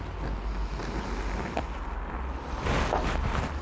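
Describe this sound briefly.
Wind buffeting the microphone with a steady low rumble, over the hiss of a cast-iron gas ring burner that has just been lit.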